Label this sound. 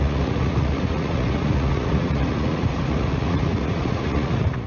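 blower motor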